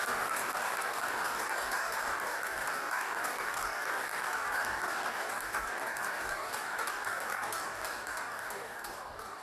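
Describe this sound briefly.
Audience clapping and applauding steadily as a speaker enters.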